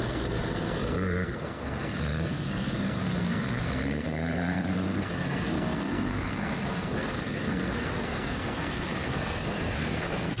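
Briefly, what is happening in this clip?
Dirt bike engine revving up and down while riding at speed in a pack of dirt bikes and ATVs, with wind rushing over the camera's microphone.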